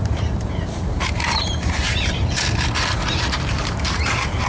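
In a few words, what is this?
fire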